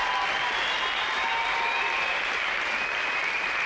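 Audience applauding steadily at the end of a stand-up set.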